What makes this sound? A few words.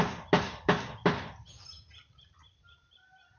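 footsteps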